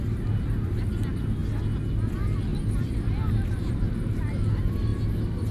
Bali District, New Taipei City - Yacht travel